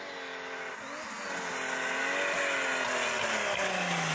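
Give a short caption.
Toyota Supra's 2JZ straight-six running hard as the car approaches, growing steadily louder.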